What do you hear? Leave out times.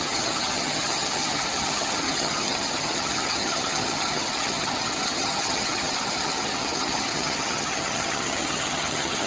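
Steady rush of a tall waterfall, Rainbow Falls, pouring over a rock ledge onto rocks and into a pool.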